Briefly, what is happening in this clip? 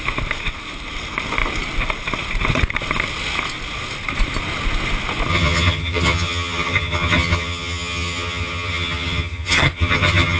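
Mountain bike ridden fast over a rough forest trail, picked up through a handlebar-mounted camera: constant rattling and knocking from bumps, with tyre noise on dirt and boardwalk. Sharp knocks stand out.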